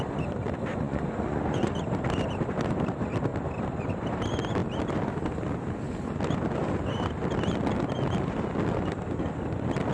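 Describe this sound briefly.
Wind buffeting the microphone of a camera riding on a moving bike, a loud, steady rush. Faint short high chirps come through a few times.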